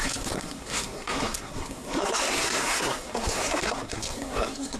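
Shaved ice crunched and chewed in the mouth, with many sharp crackly clicks, and a metal spoon scraping through shaved ice in a plastic tub for about a second midway.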